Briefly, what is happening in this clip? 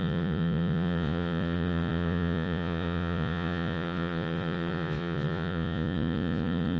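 Race car engine at racing speed, heard from inside the cockpit, its pitch dropping as the driver lifts for the turns and climbing back on the straights, in a repeating slow rise and fall.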